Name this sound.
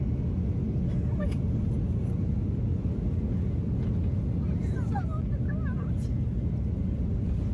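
airplane cabin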